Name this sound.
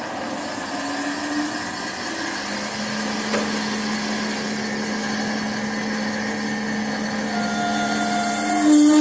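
lathe drilling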